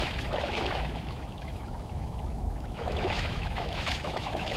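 Shallow water splashing and sloshing around a wader's legs, in two spells: one in the first second and one from about three seconds in, with a steady low rumble underneath.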